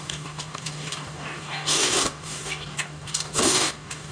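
A person eating close to the microphone, with two short bursts of mouth noise about two and three and a half seconds in, over a faint steady low hum.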